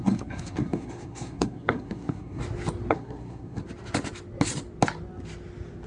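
Irregular light clicks, taps and scrapes of a protein-powder scoop and tub being handled as a scoop of powder is tipped into a blender cup, over a faint steady hum. The loudest knock comes at the very start.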